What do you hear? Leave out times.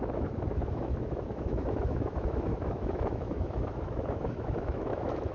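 Wind buffeting the microphone of a moving motorcycle, a heavy low rumble over the sound of the engine running underneath.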